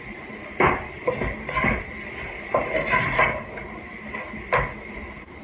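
Kitchenware being handled: a sharp knock about half a second in, then a string of lighter clinks and knocks. This is a plastic salt shaker being set down and a glass bowl of stock being handled on its plate.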